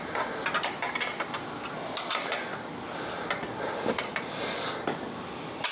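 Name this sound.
wrench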